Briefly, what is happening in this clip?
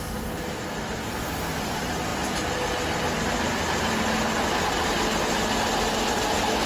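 Hunter railcar, a diesel multiple unit, running as it comes into the platform.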